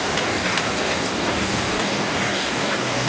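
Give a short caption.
Steady, continuous rain falling, an even hiss with no let-up, with a few brief faint high chirps scattered through it.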